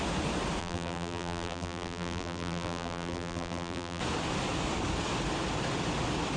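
Stream water rushing steadily over a low concrete weir into the pool below. The sound drops out for an instant near the end.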